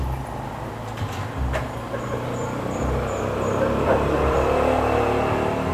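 A motor vehicle running, its sound swelling to a peak about four seconds in and then easing off, with a sharp click at the start and another near two seconds in.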